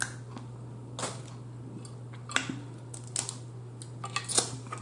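Close-up eating sounds of baked blue crab being picked apart by hand: irregular sharp clicks and cracks of shell pieces breaking, mixed with mouth sounds, over a faint steady low hum.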